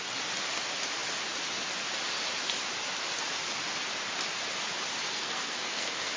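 Rain falling steadily through woodland, an even hiss with a few separate drops ticking close by.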